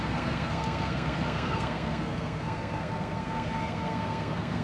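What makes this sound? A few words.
diesel locomotive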